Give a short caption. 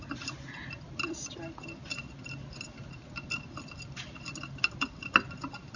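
A coffee stirrer stirring salt into water in a small jar, its faint irregular clicks and taps against the jar's sides as the salt dissolves.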